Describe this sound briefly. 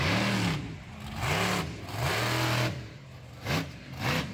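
Monster truck engine revving hard in repeated bursts, its pitch climbing and dropping again and again.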